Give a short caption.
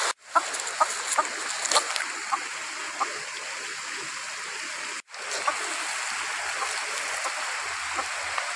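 Shallow stream rushing over rocks: a steady wash of water.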